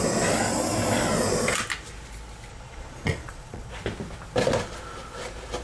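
Small handheld torch hissing steadily as its flame is passed over wet acrylic paint to pop air bubbles. The hiss cuts off about one and a half seconds in, followed by a few soft knocks and clicks.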